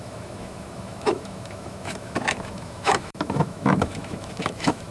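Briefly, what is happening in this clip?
Plastic door-handle surround on a Vauxhall Combo C door card being pried off with a plastic trim tool: irregular light plastic clicks and scrapes, with a few louder clicks among them.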